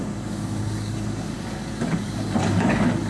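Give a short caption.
JCB backhoe loader's diesel engine running steadily under load.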